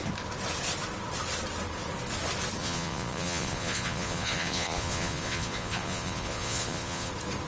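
Hands rubbing and pressing damp plaster cloth on a sculpture's surface: faint, soft brushing and scuffing, with a few louder scuffs close together about four and a half seconds in.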